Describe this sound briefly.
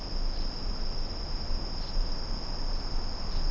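Steady chorus of night insects such as crickets, a continuous high-pitched trilling.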